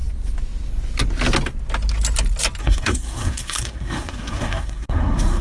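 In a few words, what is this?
keys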